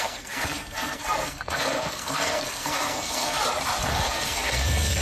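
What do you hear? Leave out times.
Milk squirting from a cow's teats into a half-full enamel bucket as two people hand-milk from both sides.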